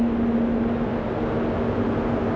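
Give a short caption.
Satajet spray gun hissing as compressed air atomises paint onto the car's panels.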